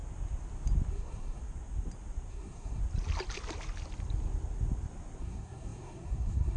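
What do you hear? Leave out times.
Wind buffeting the microphone in an uneven low rumble.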